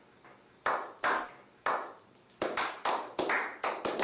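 A slow clap by a small group of men: single hand claps about a second apart that speed up after about two and a half seconds into quicker clapping, around three claps a second.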